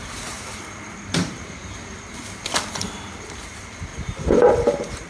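Scattered handling noises of raw pork and pig-head bone on a plastic tarp: a dull knock and a sharp click. About four and a half seconds in comes a brief, louder pitched call.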